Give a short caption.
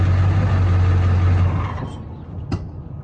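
Ford F-350's 7.3-litre Power Stroke turbo-diesel V8 running steadily as the truck drives in.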